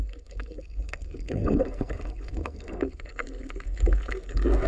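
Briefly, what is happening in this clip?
Water rushing and bubbling around a camera carried underwater by a swimming spearfisher: a muffled, low rush that swells and fades in surges, with a few knocks.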